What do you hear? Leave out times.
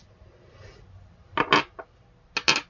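Polished crystals and tumbled stones clinking and knocking as they are picked up and set down one at a time on a hard tabletop and book cover: a couple dozen sharp clicks at irregular intervals, some in quick pairs or clusters.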